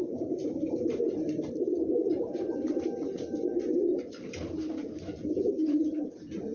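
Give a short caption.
Domestic pigeons cooing continuously, the calls overlapping without pause. A few short bursts of noise cut across them.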